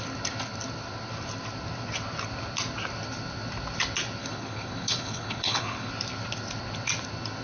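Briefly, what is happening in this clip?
Eating sounds: scattered sharp clicks and smacks as meat is picked and sucked off a smoked chicken leg bone with the fingers and mouth, over a low steady hum.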